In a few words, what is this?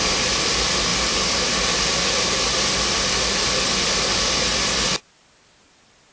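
hiss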